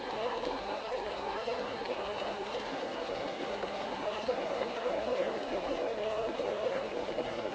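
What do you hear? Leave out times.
Steady mechanical whirring hum with a fine, fast, even texture, like a small motor or fan running continuously.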